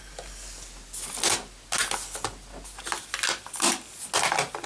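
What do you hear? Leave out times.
Irregular sharp clicks and taps of plastic craft supplies being handled on a desk mat.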